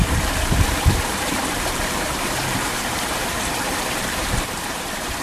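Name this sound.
trickling water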